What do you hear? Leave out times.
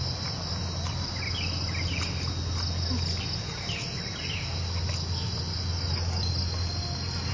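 Steady high-pitched chorus of forest insects, pulsing rapidly.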